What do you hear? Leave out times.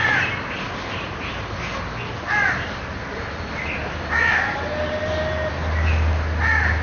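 Crows cawing.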